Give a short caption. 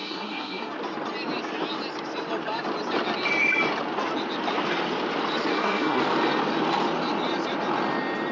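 Road and engine noise heard from inside a moving car driving through town traffic.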